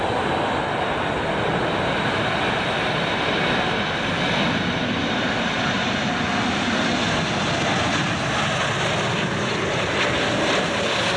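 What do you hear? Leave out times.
Boeing 747-8F freighter's four GEnx turbofan engines on final approach: a steady, loud jet engine noise that holds level as the aircraft draws near.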